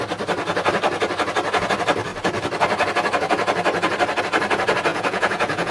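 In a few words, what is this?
hand saw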